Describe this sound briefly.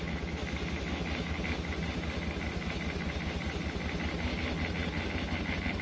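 Foden steam wagon running along the road, heard from on board: a steady mechanical clatter with a fast, even beat from its engine and running gear.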